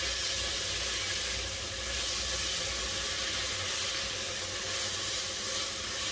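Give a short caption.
Chopped onion, celery, bell peppers and garlic sizzling steadily in hot olive oil in an enamelled cast-iron pot, stirred around with a spoon.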